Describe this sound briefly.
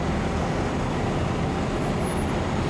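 Seagrave Marauder II fire apparatus with their diesel engines running at idle, a steady low rumble that cuts in abruptly.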